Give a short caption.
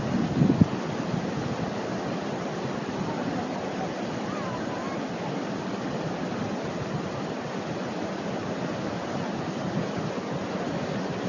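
Swollen, muddy floodwater rushing past in a steady, unbroken noise.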